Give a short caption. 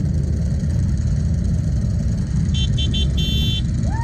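Low, steady rumble of a group of motorcycle engines idling close by.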